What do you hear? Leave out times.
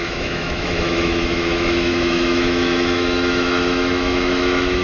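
Lambretta two-stroke scooter engine pulling along at road speed, with wind rushing past. The engine note climbs steadily.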